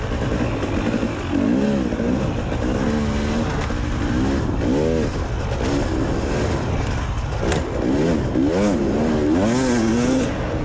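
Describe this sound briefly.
KTM 300 XC-W TPI two-stroke single-cylinder dirt bike engine under way, its revs climbing and dropping over and over as the throttle is worked, over a constant low rumble.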